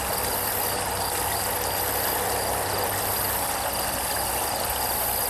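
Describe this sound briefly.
Steady outdoor ambience: a low hum of distant traffic under the rush of flowing creek water.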